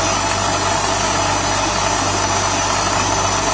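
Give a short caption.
A 50 W CO2 RF laser marking machine running, giving a steady mechanical hum from its fans and drives.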